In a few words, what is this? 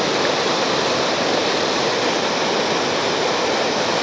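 waterfall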